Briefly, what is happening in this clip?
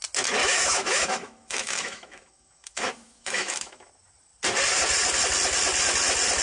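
Electric starter cranking the Bolens ST110's Tecumseh engine: a few short cranks.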